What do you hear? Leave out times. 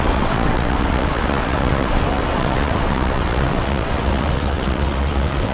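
Steady city street traffic noise: cars and buses passing, with a continuous low rumble.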